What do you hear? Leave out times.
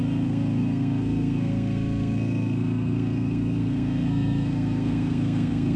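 Harley-Davidson Iron 883's air-cooled 883 cc V-twin running steadily at cruise.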